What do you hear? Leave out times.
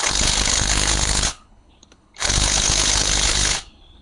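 Cordless 20 V impact wrench tightening the cylinder-head nuts on a motorcycle engine.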